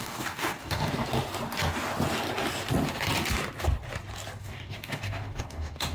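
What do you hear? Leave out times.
Paper and packaging being handled, a continuous rustling and crinkling with a few sharper crackles.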